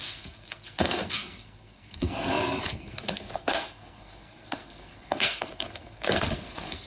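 Handling noise: a few sharp knocks and clicks of objects being picked up and set down, with a brief rustle about two and a half seconds in.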